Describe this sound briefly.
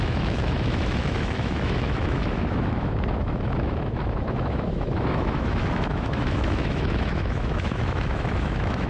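Steady wind rush and buffeting on the camera microphone of a moving motorcycle at road speed, with the KTM motorcycle's engine running underneath.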